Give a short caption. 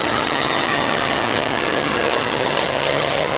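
Airbus A320neo jet engines on final approach passing overhead.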